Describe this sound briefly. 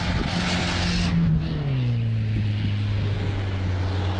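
Off-road 4x4 engine driving through deep snow.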